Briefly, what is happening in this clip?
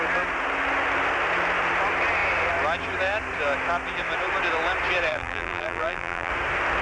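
Archival Apollo space-to-ground radio heavy with static: a steady hiss and low hum, with faint, indistinct voices underneath.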